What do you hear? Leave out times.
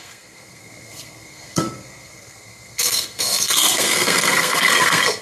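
Electric blender whipping egg whites with oat flakes.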